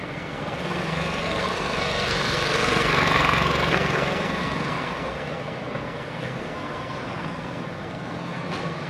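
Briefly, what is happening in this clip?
A motor vehicle passes close by.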